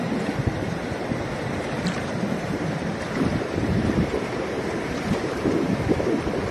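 Fast, shallow mountain river rushing over stones, a steady noise of running water, with wind buffeting the microphone.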